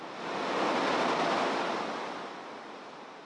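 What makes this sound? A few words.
traffic noise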